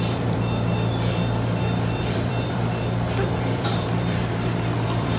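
A steady low hum runs through, with a few faint brief ticks over it.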